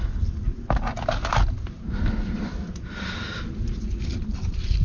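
Small plastic plant pots knocking and clicking against each other as one is lifted out of a tray of pots and moved, with a few sharp knocks about a second in, then a softer rustle.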